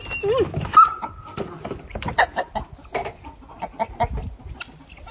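Chickens calling: a sharp, loud squawk about a second in that holds briefly, then a run of short clucks.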